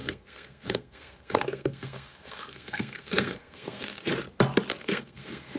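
Hands kneading and squeezing a large lump of thick green slime, giving irregular crackly, squishing bursts as it is pressed and folded.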